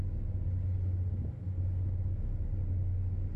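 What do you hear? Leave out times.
Ship's engine running, a steady low drone with no change in speed.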